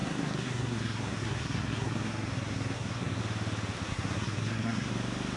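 ATV engine idling steadily close by, an even low putter that wavers briefly about three and a half seconds in.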